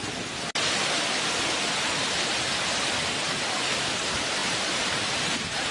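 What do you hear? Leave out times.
Waterfall rushing over rock: a steady, even rush of falling water, with a couple of brief dips in level.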